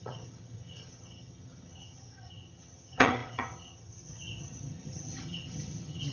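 A cricket chirping steadily, about two short chirps a second, over a low steady hum, with a sharp knock a little past three seconds in.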